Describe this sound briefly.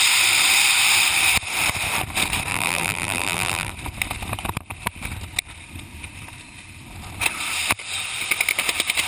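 Freefall wind noise.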